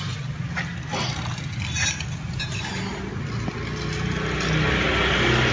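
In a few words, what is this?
motor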